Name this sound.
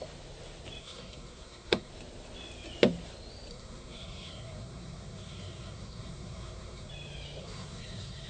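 birds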